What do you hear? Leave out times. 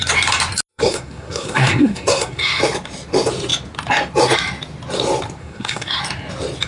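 Tableware sounds during a meal: scattered, fairly quiet clinks and scrapes of utensils against dishes, irregular in timing.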